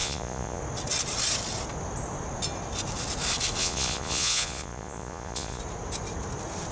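A hand digging tool's blade scraping and cutting into dry, sandy fill soil under a soil-sampling ring, in four or so short rasping scrapes in the first five seconds, then quieter.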